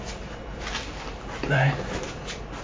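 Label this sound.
voice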